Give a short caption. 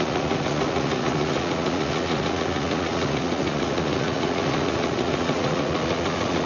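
Engine of an old New Holland Clayson M 103 combine harvester running steadily at one even speed while the machine stands still.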